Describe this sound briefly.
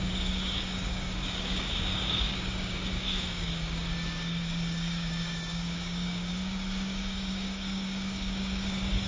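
Jet ski engine running under way, its tone holding steady and stepping up and down a few times as the throttle changes, over rushing water and wind on the microphone.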